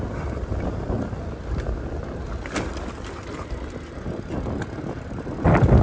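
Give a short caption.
Wind buffeting the microphone while riding a bicycle along a road, a steady rushing noise.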